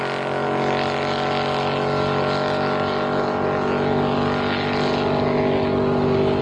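Racing drag boat's engine running at speed, one steady high-revving note with many overtones holding its pitch.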